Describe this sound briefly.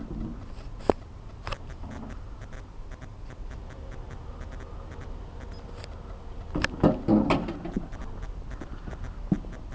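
Scattered short clicks and rustles.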